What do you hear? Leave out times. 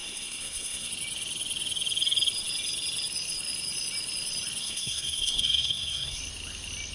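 Night-time woodland sounds picked up by a trail camera's microphone.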